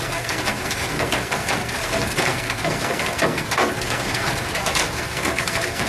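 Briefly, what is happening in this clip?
Rain on a tin roof: a steady hiss of rain with many sharp, irregular drop hits on the metal. A bird coos in the background.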